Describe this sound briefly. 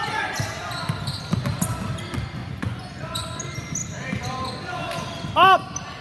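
Basketball bouncing on a hardwood court amid overlapping shouts and chatter from players and spectators.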